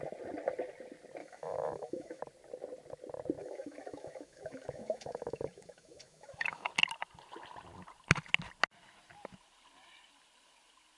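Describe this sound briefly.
Muffled water sound heard through an underwater camera moving beneath the surface.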